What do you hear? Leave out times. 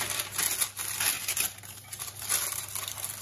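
Baking parchment crinkling and rustling as hands press and smooth it into a glass baking dish, in uneven bursts.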